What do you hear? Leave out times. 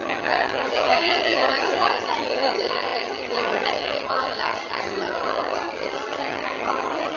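Speech: a woman talking over background chatter from other people.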